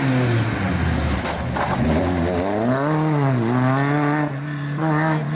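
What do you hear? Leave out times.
Rally car engine at high revs, passing close and pulling away.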